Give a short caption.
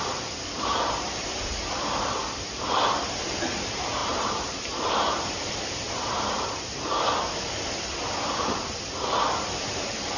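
A person breathing hard from exertion during a dumbbell workout, in-breaths and out-breaths following each other in a steady, even rhythm.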